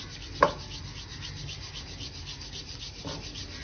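Steel mesh sieve shaken over a steel plate, ground fried semolina rustling and rasping through the mesh in a steady, rhythmic shake. A single sharp tap about half a second in, and a fainter one a little after three seconds.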